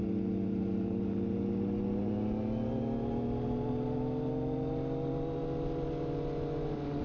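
Onboard sound of a motorcycle engine pulling steadily in gear while riding, its pitch climbing slowly as the revs build, then easing off slightly near the end.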